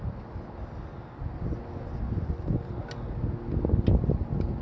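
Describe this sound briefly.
Wind buffeting the microphone outdoors: an uneven, gusting low rumble.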